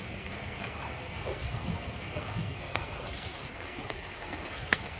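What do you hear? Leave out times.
Steady rushing of a small river flowing over rocks.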